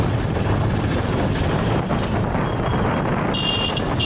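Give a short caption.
Steady road and wind rumble while moving through busy street traffic.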